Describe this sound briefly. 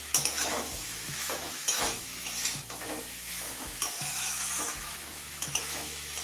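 Metal spatula stirring and scraping fried potatoes, prawns and fig pieces through sizzling masala in a metal kadai, with frequent irregular scrapes and clacks against the pan.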